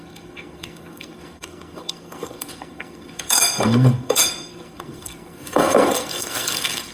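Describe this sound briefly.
Metal fork clinking and scraping against a ceramic bowl as a salad is tossed.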